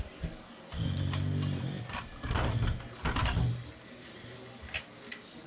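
Toy car rolled and knocked about on a wooden table: a low rolling rumble, then a loud knock and a few smaller clicks and knocks.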